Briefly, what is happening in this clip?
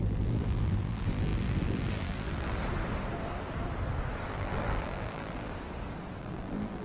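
Sea surf breaking and washing over flat coastal rocks, with wind buffeting the microphone as a low rumble.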